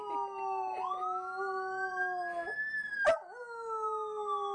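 Miniature schnauzer howling in long, drawn-out, sliding howls, together with a recorded emergency siren wailing as it plays back from a speaker. A sharp click sounds about three seconds in.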